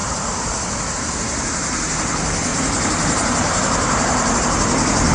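Low, steady rumble of street traffic, growing a little louder toward the end.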